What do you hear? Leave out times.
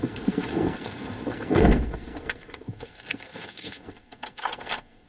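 A pickup truck's cab door opening and a person climbing in.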